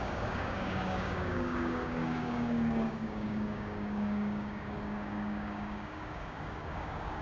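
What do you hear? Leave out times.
Boeing 737-800 jet engines rumbling and humming as the airliner passes low on final approach and flares over the runway.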